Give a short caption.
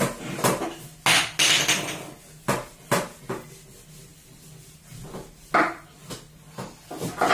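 A whiteboard being wiped clean with a duster.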